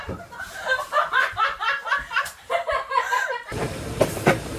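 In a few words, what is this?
laughter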